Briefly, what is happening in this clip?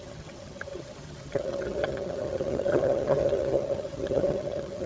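Muffled underwater sound from a camera in a waterproof housing while swimming over a reef: a steady low hum, swelling several times into louder muffled whooshes of moving water, with scattered faint clicks.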